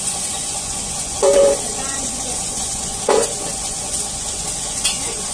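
Vegetables frying in a kadhai with a steady, faint sizzle, while a metal spatula stirs them and knocks twice against the pan, each knock ringing briefly.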